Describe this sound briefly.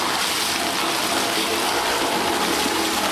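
Monsoon rain falling steadily on a flooded street, a constant loud hiss of rain and water, with splashing from people wading through shin-deep floodwater.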